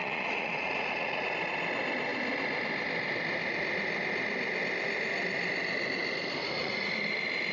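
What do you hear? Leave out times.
Radio-controlled scale model trucks running: electric drive and gear whine with simulated truck-engine noise.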